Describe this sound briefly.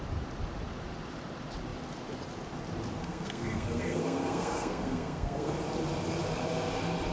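Wind rumbling on the microphone over street traffic.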